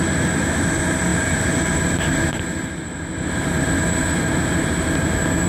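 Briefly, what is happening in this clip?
Steady machinery whine over a low rumble from a parked Boeing 747 freighter and its ground support equipment during loading.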